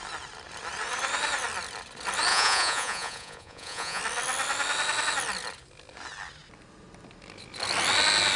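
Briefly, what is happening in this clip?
Bosch corded electric drill boring a large bit through a sailboat's fibreglass bow, in several trigger runs. The motor whine climbs as each run starts and falls away as it ends.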